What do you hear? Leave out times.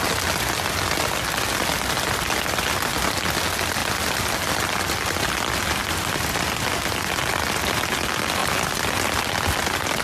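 Steady rain falling.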